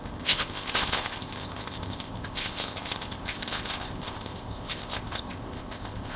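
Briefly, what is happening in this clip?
Foil trading-card packs being worked open by hand: faint crinkling and tearing of the foil wrappers in short bursts, about half a dozen times, with quiet gaps between.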